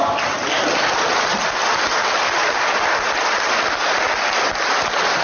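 Live lecture audience applauding: a steady spatter of many hands clapping at once, building just before and holding through.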